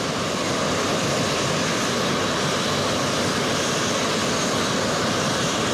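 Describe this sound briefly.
SEPECAT Jaguar jets' Adour turbofan engines running on the ground.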